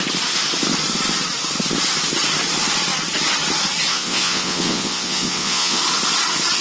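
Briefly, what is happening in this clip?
Cross-country skis sliding over snow: a steady hiss, with irregular soft knocks from strides and pole plants.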